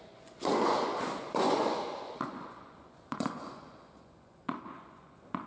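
Tennis ball impacts ringing in a large indoor tennis hall: two loud hits about a second apart near the start, each with a long echo, then three quieter ball bounces on the court about a second apart as the player readies her serve.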